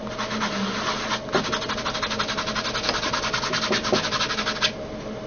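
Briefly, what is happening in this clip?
Paintbrush scrubbing oil paint onto the canvas in quick back-and-forth strokes, a dry scratchy rasp that comes in bouts.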